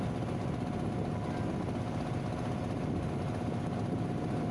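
River boat's engine running steadily with a fast, low chugging beat.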